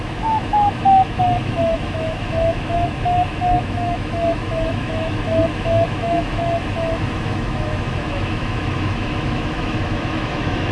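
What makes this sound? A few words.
variometer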